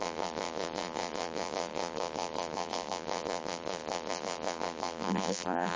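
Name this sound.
stencil brush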